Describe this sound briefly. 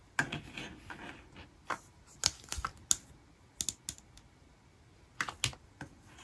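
Small plastic toy tea cups, teapot and saucers clicking and tapping as they are picked up and set down on a table, in many light irregular taps.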